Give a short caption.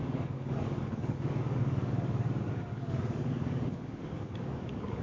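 Street sound from the camera: a vehicle's engine noise with indistinct voices.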